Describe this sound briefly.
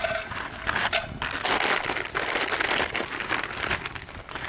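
Plastic instant-noodle packets crinkling and rustling in irregular bursts as they are torn open and emptied.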